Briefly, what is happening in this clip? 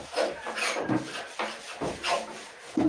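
Wooden teak chairs scraping and rubbing against each other as one is worked out of a tightly packed stack, in a series of short scrapes.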